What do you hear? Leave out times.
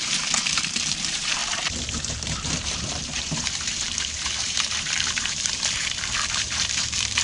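Garden-hose water jet spraying onto a loader bucket and tyre, a steady hiss and splatter as manure is rinsed off.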